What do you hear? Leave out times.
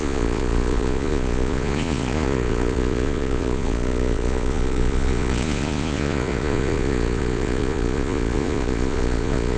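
A tractor's diesel engine running loud at road speed, heard from the driver's seat.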